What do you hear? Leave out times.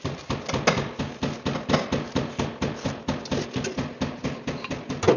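Oxy-fuel gas welding torch fusing steel body sheet metal with a filler rod: rapid crackling and popping of the flame and weld puddle.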